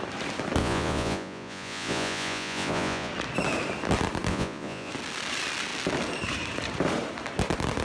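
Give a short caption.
Many fireworks going off at once: sharp bangs of aerial shells bursting at uneven intervals over a continuous crackling din.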